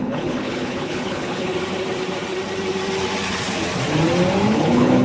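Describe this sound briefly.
An engine revving and accelerating.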